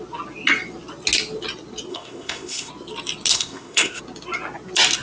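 Eating cooked mussels and shrimp by hand: about five sharp clicks and snaps of shells being pried and pulled apart, with soft crackling and chewing between them.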